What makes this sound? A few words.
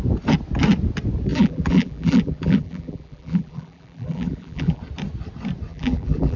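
hoof rasp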